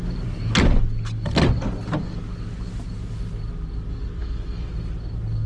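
Vehicle doors shutting: two heavy thuds about a second apart, the second followed by a lighter knock, over a steady low hum.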